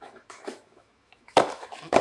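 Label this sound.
card pack wrapper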